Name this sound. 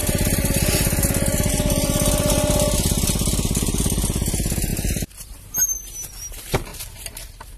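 engine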